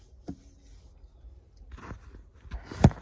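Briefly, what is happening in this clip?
Handling noise from a hand-held phone: a few scattered knocks and short rubs as it is moved about.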